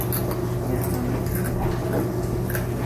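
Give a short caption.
A few scattered light clicks and taps from a spice shaker of onion powder being handled and shaken, over a steady low hum.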